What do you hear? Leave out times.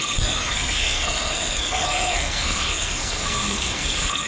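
Outdoor rural ambience.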